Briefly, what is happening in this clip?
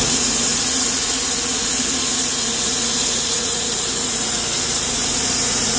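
Cook's 51-inch bandsaw sawmill running steadily while milling a large box elder burl.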